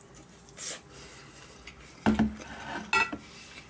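Tableware clatter during a meal: light handling noise, then two sharp knocks of utensils or a dish against the table or bowl, the louder about two seconds in and a smaller one about a second later.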